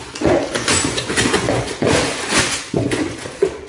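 Cardboard shipping box and plastic packaging being handled: irregular knocks and rustling crinkles as a bagged phone box is dug out of the carton, dying away near the end.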